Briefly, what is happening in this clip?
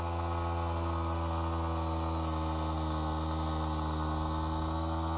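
Yamaha R15 V3's 155 cc single-cylinder engine held at steady high revs while the rear tyre spins in place in wet mud, digging a pit.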